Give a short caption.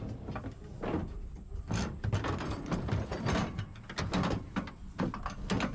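A metal-framed treadmill being shoved and lifted into a pickup truck bed.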